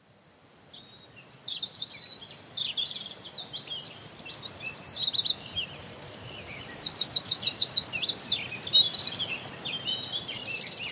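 Songbird singing: a long run of high chirps and rapid trills that fades in, is loudest with a fast trill in the middle, and stops near the end.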